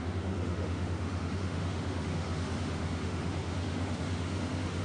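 River sightseeing boat's engine passing on the river, a steady low droning hum.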